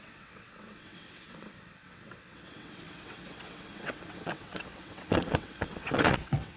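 Tuxedo cat purring steadily, then rubbing and bumping its face against the camera: a string of sharp scuffs and knocks from about halfway through, loudest near the end.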